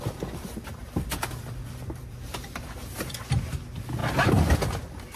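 Scattered light knocks and rustles of a person moving about and settling into a car's back seat, with one louder thump about four and a half seconds in.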